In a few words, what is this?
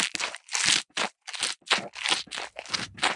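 noise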